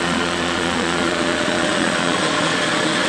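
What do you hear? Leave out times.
A belt-driven wheat flour mill and its 20 HP electric motor running steadily: a loud, even mechanical hum and rush with several steady tones.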